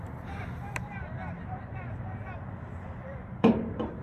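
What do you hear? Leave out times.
Distant shouts and calls of lacrosse players and coaches across the field over a steady low outdoor rumble.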